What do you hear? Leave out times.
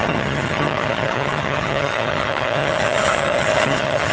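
Kintetsu 2400 series electric train rolling slowly past. Its wheels clack irregularly over the rail joints and points, with a steady whine underneath.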